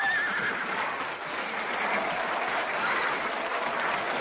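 Dense crowd clapping and cheering around a rearing horse, with a brief high cry near the start.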